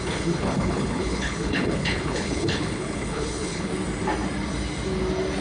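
Gas welding torch flame running steadily with a low rushing hiss while aluminium filler rod is melted onto a side-mirror part, with a few short clicks in the first three seconds.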